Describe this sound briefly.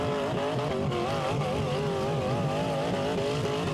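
Rock bouncer's engine revving hard under load, its pitch swinging up and down again and again on a steep wet rock climb.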